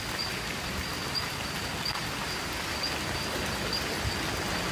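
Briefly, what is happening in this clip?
Steady rain falling on rainforest foliage.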